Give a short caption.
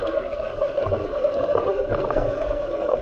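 Muffled underwater ambience picked up by a camera in a waterproof housing: a steady hiss with a constant hum, scattered small clicks and occasional low thumps.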